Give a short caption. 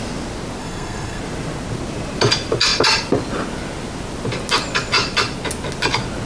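Short scrapes and clicks of a small stick spreading epoxy onto a cleaver's steel tang. They come in bunches.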